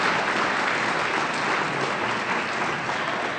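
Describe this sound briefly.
Audience applauding, the clapping slowly growing quieter.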